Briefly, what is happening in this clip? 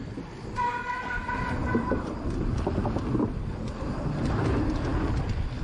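Mountain bike running down a trail: tyre roll, rattling and knocks from the bike.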